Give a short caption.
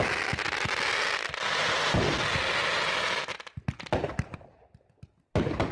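Aerial fireworks finale: rapid volleys of shell bursts and crackling.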